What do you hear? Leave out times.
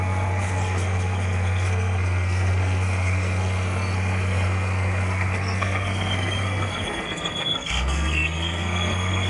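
Heavy earthmoving machine's diesel engine running hard with a steady low drone.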